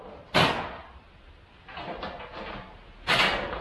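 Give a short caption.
Tin snips cutting 26-gauge galvanized steel sheet: an irregular run of sharp snipping clicks as the jaws close stroke after stroke, a few much louder than the rest.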